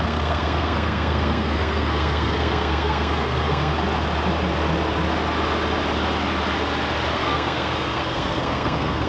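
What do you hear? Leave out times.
Massey Ferguson 1135 tractor's turbocharged six-cylinder diesel engine running steadily as the tractor drives past.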